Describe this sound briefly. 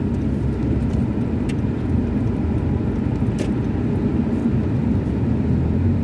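Steady low rumble of a car's engine and tyres on wet pavement, heard from inside the moving car's cabin, with a few faint ticks.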